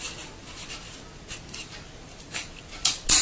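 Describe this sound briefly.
Aluminium telescopic trekking pole being handled: faint clicks and rubbing of its sections.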